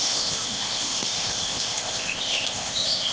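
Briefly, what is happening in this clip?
River water rushing steadily over shallow rocks, with small birds chirping in the background and a few sharp clicks.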